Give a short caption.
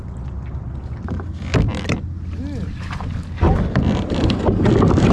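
A kayak landing against the shore as the paddler climbs out.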